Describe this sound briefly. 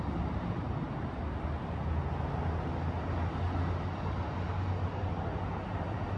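Amtrak Pacific Surfliner bilevel passenger cars rolling past on the rails: a steady low rumble with a continuous hum underneath.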